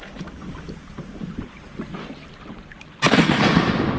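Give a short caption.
Kayak paddle strokes, with short splashes and drips of water off the blades.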